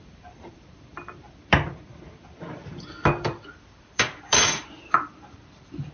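Kitchenware being picked up and set down on a countertop: a string of separate clinks and knocks, the loudest one, with a bright ring, about two-thirds of the way through.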